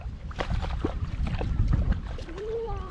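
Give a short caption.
Australian pelican lunging into shallow water after a fish.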